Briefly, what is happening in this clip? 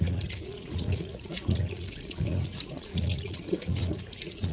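Running water and hands splashing and rubbing water onto a face at a sink.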